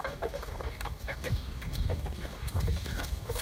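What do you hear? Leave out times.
A flock of silver Appenzeller Spitzhauben chickens clucking softly on and off as they forage.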